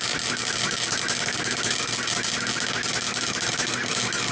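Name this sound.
welder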